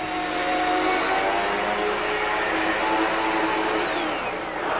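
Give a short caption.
Chainsaw running at a steady high speed as it cuts through a wall block.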